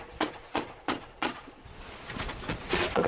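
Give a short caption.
Hammer striking the wooden railing, likely driving nails.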